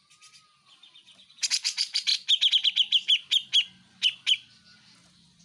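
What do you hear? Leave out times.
Grey-cheeked bulbul (cucak jenggot) singing in loud bursts of rapid chattering trills.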